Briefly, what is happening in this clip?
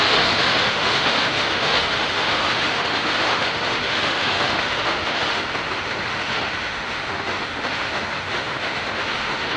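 Steady rushing noise of a vehicle on the move, wind and road noise, swelling and easing gently, with a faint low hum underneath.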